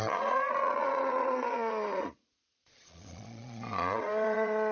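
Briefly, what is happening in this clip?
Cows mooing loudly.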